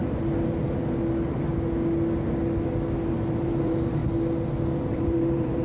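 Steady mechanical drone of thermal power station machinery: a continuous rumble with a steady two-note hum over it.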